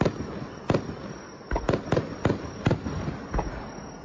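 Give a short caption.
Fireworks barrage.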